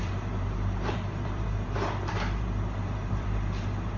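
Steady low hum of a running kitchen appliance, with a few light knocks and clatters about one and two seconds in.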